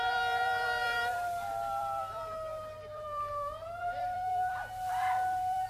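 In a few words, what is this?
siren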